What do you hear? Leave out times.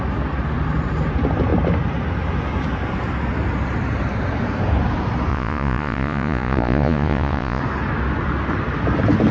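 Road traffic crossing the tracks at a railroad grade crossing.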